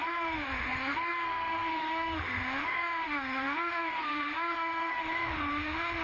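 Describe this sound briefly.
Nitro RC boat's small glow-fuel engine running at high revs, heard from on board.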